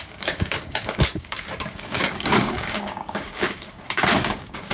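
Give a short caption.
Wrapping paper being torn and crinkled as a present is unwrapped.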